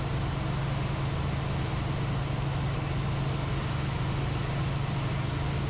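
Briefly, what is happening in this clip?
Helicopter engine and rotors running steadily, a loud constant low hum under a wide hiss.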